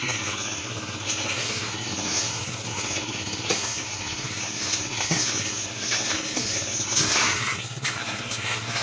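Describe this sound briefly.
A small engine running steadily, with repeated scrapes and clinks of shovels working gravel and wet concrete mix on top of it.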